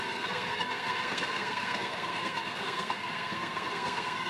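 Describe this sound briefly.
Railroad motorcar running steadily along the track, heard from aboard: its small engine and the wheels on the rails make a continuous din with a steady high whine.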